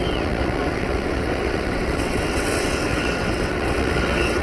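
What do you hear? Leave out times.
Distant diesel locomotive approaching, a GM-engined class 65 hauling a passenger train: a steady low engine drone that slowly grows louder.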